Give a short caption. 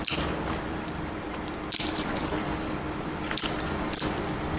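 Close-up chewing of crunchy popcorn.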